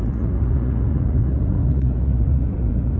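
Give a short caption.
Steady low rumble of a car driving at road speed, heard from inside the cabin: tyre and engine noise.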